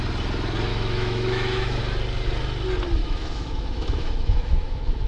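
Small 110 cc cub-style motorcycle engine running at low speed, steady at first, then louder and rougher with low rumbling from about three seconds in.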